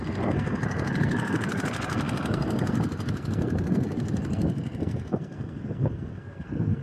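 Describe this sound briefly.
A moving scooter heard from on board: loud, steady rushing and buffeting of wind on the microphone over the engine running.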